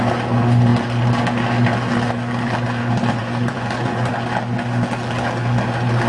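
Short-circuit arc at a substation transformer, still burning: a loud, steady low buzz with dense crackling on top.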